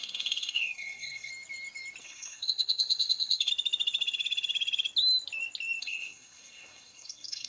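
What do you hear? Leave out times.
Yellow domestic canary singing.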